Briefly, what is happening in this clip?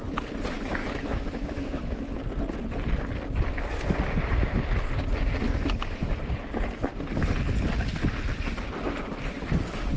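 Mountain bike riding over rocky trail: tyres crunching on rock and gravel with the bike rattling and clattering over the bumps, and wind rumbling on the microphone.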